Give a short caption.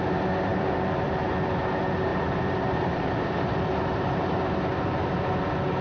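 Boat's engine running steadily: a loud, even drone with several held tones over a low rumble, heard on board.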